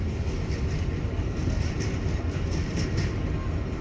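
New York City subway 7 train running along the track: a steady low rumble with scattered clicks of the wheels over the rails.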